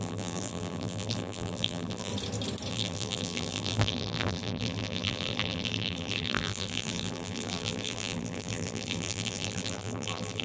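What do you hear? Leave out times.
Cooking oil heating in an aluminium kadai over a gas burner: a steady hissing sizzle with scattered small crackles and pops.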